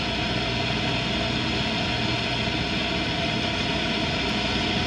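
Shortwave static from a vintage Norelco Bi-Ampli tube radio tuned between stations: a steady hiss with several faint steady whistle tones from weak carriers.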